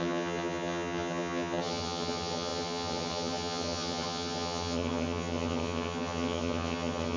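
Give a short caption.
Steady machinery noise with a low hum, the ambient running noise of the aircraft test hangar and its control room.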